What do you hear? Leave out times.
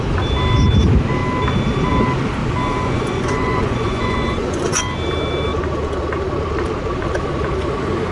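Radio-controlled Tamiya semi truck's sound module.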